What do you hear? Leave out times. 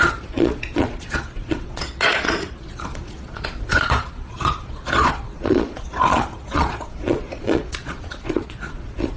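Twisted sticks of purple hard ice being bitten and chewed close up: a quick run of sharp crunches and cracks.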